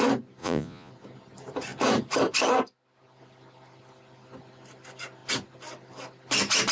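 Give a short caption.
Cordless drill-driver sinking wood screws into plywood, run in quick short bursts of the trigger.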